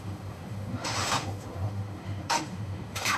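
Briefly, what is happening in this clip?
Cooking utensils scraping and stirring fried noodles in a nonstick wok in several rubbing strokes.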